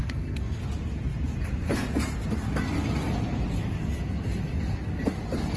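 Double-stack intermodal freight train's well cars rolling past close by: a steady low rumble of steel wheels on rail, with scattered sharp clicks and clacks from the wheels and trucks, a few near the start, a pair about two seconds in and another cluster after five seconds.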